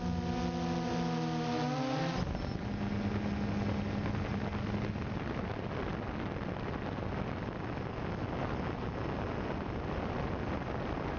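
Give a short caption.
DJI Phantom quadcopter's motors and propellers, heard from its onboard camera.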